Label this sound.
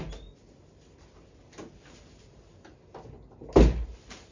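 door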